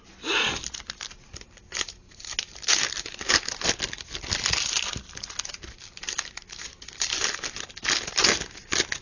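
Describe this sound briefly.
Foil trading-card pack wrappers (2014 Panini Prizm football packs) being torn open and crinkled by hand, in several bursts of rustling and tearing with short pauses between.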